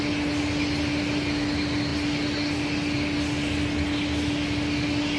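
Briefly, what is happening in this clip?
1988 Aschersleben guideway grinding machine running with its tilted grinding head on the workpiece: a steady machine hum with one strong low tone, under a hiss that swells and fades slowly.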